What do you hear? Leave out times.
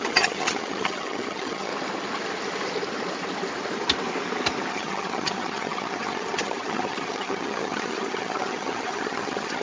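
Steady running stream water.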